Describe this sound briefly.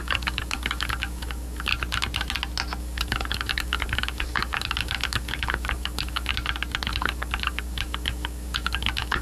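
Stock Keychron Q1 knob-version mechanical keyboard with lubed Turquoise Tealios linear switches and CMK keycaps, typed on quickly in steady bursts of keystrokes with a few short pauses.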